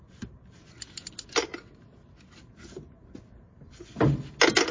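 Metal hand tools clicking and clinking in the engine bay as a ratchet wrench and socket snug down a new spark plug. There is a quick run of clicks about a second in and a denser clatter near the end.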